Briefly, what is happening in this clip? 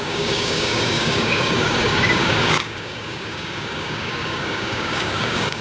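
Diesel railcar train, an ALn 663-type unit, approaching on the track, its engine and wheels making a steady rumble that grows as it nears.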